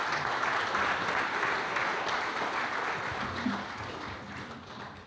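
Audience applause, many people clapping, steady at first and then dying away toward the end.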